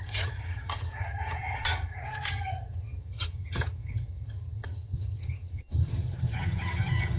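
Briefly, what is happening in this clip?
A rooster crowing several times, with clucking, over sharp clinks and scrapes of a metal ladle stirring stew in a metal wok. A low rumble comes and goes.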